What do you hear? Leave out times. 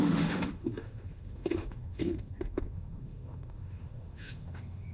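Handling noises while preparing for a motorcycle oil change.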